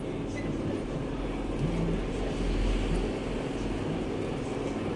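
Metal lathe running steadily while turning a steel sliding-gate wheel, a continuous machine hum with a steady whine that swells slightly about three seconds in.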